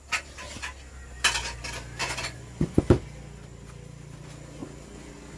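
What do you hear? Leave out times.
Polished three-blade metal boat propeller clinking and knocking as it is turned over and rubbed with a cloth.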